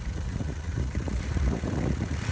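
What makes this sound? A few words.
tractor engine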